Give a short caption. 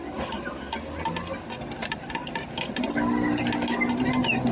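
Small irregular clicks and ticks of stripped copper wire ends being handled and twisted together by hand.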